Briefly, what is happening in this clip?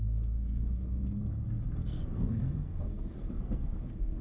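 Nissan Frontier Pro-4X's V6 engine running at low revs as the pickup crawls over a rough, rocky trail. The engine note shifts a few times, over frequent small knocks and rattles from the truck. Heard inside the cab.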